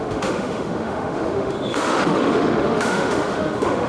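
Badminton rackets striking a shuttlecock in a doubles rally: four sharp cracks about a second apart, over the steady murmur of the crowd.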